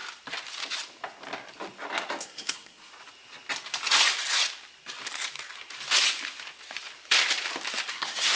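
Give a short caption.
Gift wrapping paper rustling, crinkling and tearing as a large present is unwrapped by hand, in irregular spells with louder stretches.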